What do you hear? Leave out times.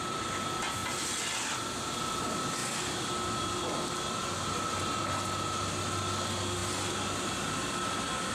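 Inclined belt conveyor and its drive running steadily while carrying chunks of waste wood, a constant high whine over an even mechanical rush.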